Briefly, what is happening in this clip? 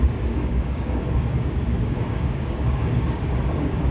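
Steady running noise of a passenger express train at speed, heard from inside a coach at its doorway: a continuous low rumble of wheels on the rails.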